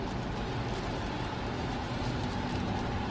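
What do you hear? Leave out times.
Steady road and tyre noise inside a Tesla Model S cabin at highway speed on a soaked road, with rain and spray pattering on the windshield and body in scattered ticks.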